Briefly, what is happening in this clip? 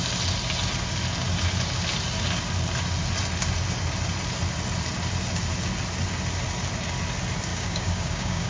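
Okonomiyaki of chopped cabbage batter on pork belly slices sizzling steadily in a nonstick frying pan, with wooden chopsticks tapping and scraping now and then as the batter is pressed and shaped. A steady low hum runs underneath.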